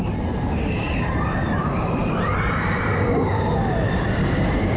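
Roller coaster running along its track, a steady rumble with wind rushing over the microphone. Riders scream over it about two to three seconds in.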